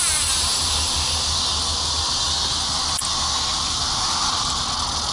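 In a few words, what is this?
insects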